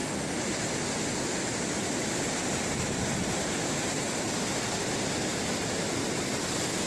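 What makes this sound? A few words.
ocean waves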